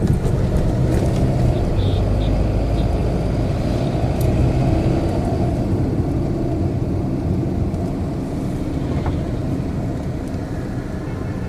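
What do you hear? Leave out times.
A car driving on a highway, heard from inside the cabin: steady engine and tyre rumble, with a few sharp knocks and several brief high beeps.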